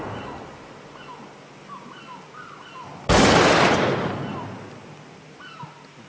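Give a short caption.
Three shotgun blasts from a sawn-off shotgun.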